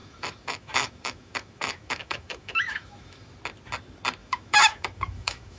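Budgerigars making quick, irregular soft clicks, several a second, with a couple of short chirps about three and five seconds in.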